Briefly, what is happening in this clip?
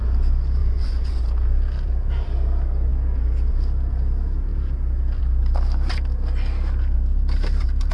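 Steady low rumble throughout, with scattered clicks and rustles from things being handled in the car's cargo area.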